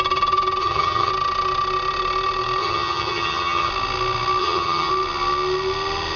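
Homemade Bedini pulse motor starting up: its pulsed coils click rapidly as the magnet rotor on a hard-drive bearing starts turning. Within about half a second the clicks speed up and merge into a steady electric whine, which rises slightly in pitch near the end as the rotor gains speed.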